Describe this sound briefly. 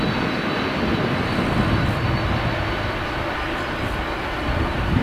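Boeing 747-400 airliner's jet engines running at taxi power, a steady hum with a constant tone and a faint high whine.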